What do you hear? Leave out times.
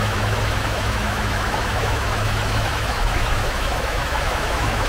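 A mountain stream running steadily, a faint, even rush of water.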